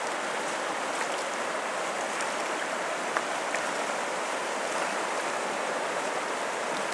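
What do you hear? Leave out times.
Steady rushing of a fast, shallow river running over a stony riffle, with a few brief faint ticks now and then.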